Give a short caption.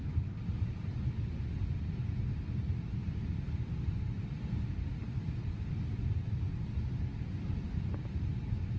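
Cabin noise of a Boeing 787 airliner descending on approach: a steady low rumble of engines and airflow heard from inside the cabin, without change.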